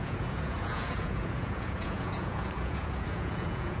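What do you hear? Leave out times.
Road traffic going past on a highway, a steady rumble of engines and tyres.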